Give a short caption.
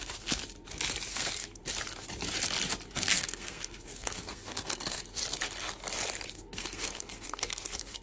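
Baking parchment crinkling and rustling as it is pressed and crumpled into a pastry-lined tart tin.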